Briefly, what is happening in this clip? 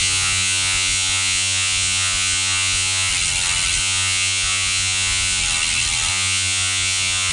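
Hope mountain-bike hub freewheeling, its pawls clicking so fast that they run together into a loud, steady buzz.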